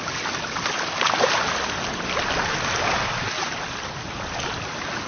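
Steady wash of ocean surf, fading out near the end.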